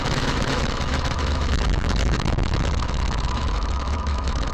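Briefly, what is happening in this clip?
Motorcycle running at road speed, its engine note under a loud, steady rush of wind and road noise.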